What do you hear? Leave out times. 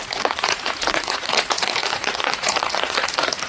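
Crinkling and rustling of camping gear being handled: a backpack in a plastic-like rain cover.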